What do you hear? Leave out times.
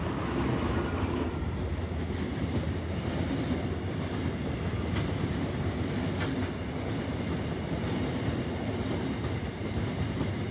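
GE diesel-electric locomotive hauling a stone freight train, its engine drone growing louder as it approaches.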